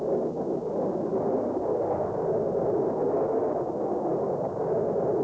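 Jet aircraft in flight, a steady dull rushing noise that holds level without rising or falling.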